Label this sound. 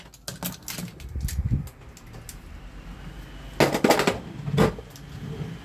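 electric fan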